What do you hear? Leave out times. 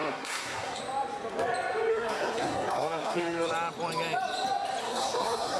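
Unclear voices of players and spectators talking in a large gymnasium, with a basketball bouncing on the hardwood floor during free throws.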